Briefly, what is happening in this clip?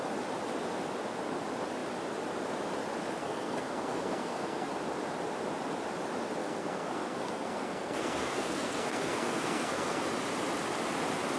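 Whitewater river rapids rushing steadily, a loud, even roar of churning water.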